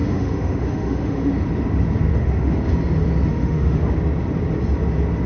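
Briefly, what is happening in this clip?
Tosa Kuroshio Railway 8000 series diesel railcar running along the line, heard from inside the car.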